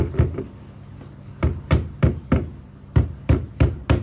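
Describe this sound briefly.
Claw hammer striking upward into the top of a wooden door frame.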